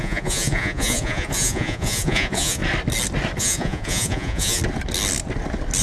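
Ratchet winder of a windshield wire-out tool, suction-cupped to the glass, cranked back and forth to reel in cutting line and cut the old windshield free. Its pawl clicks in short strokes about twice a second.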